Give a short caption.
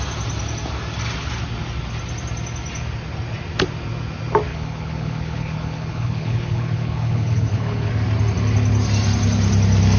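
Low, steady outdoor background with a faint hum.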